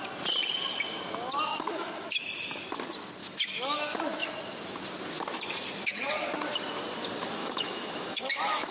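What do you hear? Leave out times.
Tennis rally on a hard court: a steady run of racquet strikes and ball bounces.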